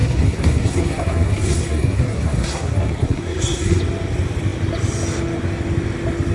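Steady low rumble of motor vehicles, with a faint steady hum coming in about halfway through.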